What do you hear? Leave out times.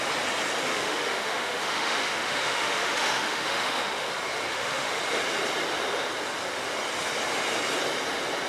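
Container wagons of a Pacific National intermodal freight train rolling past close by: a steady rumble with the clatter of wheels on the rails.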